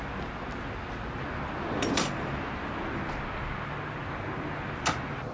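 Two-wheel football throwing machine running with a steady hum; a little over one and a half seconds in, a single sharp hit as the ball is shot out between the spinning wheels. A short click near the end.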